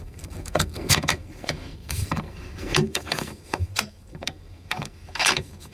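Irregular sharp clicks and clacks from a rifle chambered in .450 Bushmaster as its box magazine is fitted and the action is handled. The loudest clacks come at the start, about a third of the way in, halfway through, and near the end.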